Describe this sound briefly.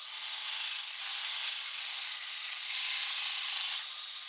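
Belt grinder's abrasive belt grinding the profile of a forged twist-damascus steel blade.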